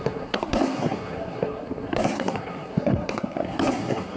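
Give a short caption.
Hallmark Fireworks Terra Ferma 25-shot barrage firing.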